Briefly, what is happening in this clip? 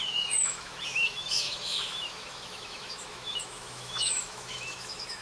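Small birds chirping and singing in short high calls and trills.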